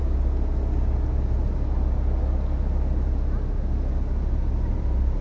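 Boat engine running steadily, a loud low drone that hardly changes.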